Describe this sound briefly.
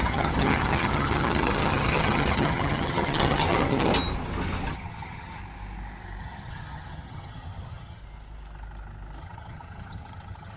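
Diesel tractor engines running as tractors pull trolleys.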